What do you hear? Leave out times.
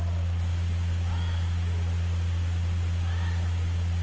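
A loud, steady low hum with a few steady higher overtones, unchanged throughout, of the kind a recording picks up as electrical hum.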